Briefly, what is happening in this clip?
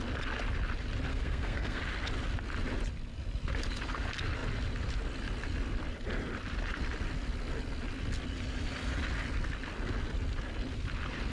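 Wind buffeting an action camera's microphone during a mountain-bike descent, with tyres running over a dirt trail and the bike rattling over bumps in frequent short knocks.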